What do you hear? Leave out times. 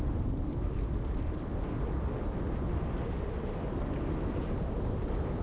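Steady wind rumble on the microphone of a camera carried on a moving bicycle.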